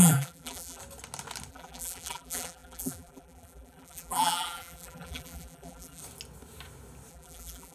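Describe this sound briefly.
Typing on a computer keyboard, light scattered key clicks.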